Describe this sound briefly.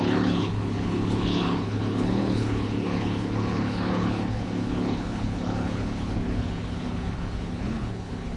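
Offshore racing powerboat engines running at speed with a steady drone. Several times the pitch briefly jumps up and drops back, the engines revving as the hull leaps the chop and the propellers lift clear of the water.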